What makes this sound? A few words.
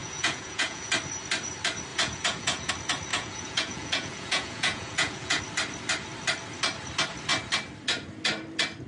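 hammer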